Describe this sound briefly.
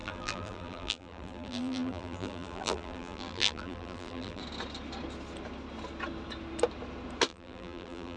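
Caterpillar 730C articulated dump truck heard from inside its cab while driving: the diesel engine's steady low drone.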